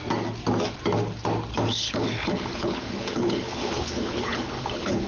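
Metal spoon knocking and scraping against a steel bowl, about three knocks a second, as khoya is scraped out into the pan. After about three seconds this gives way to the steady hiss of the hot semolina-and-syrup mixture being stirred.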